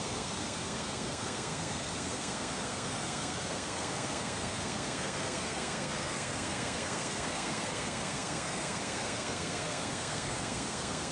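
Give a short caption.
Whitewater river in spate rushing through rapids.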